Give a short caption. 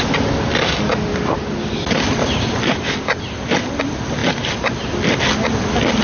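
A knife chopping leeks against a metal tray.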